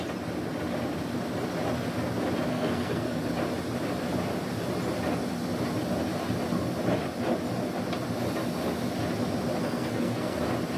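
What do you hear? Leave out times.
Class 05 diesel shunter's Gardner engine running steadily during a cab ride.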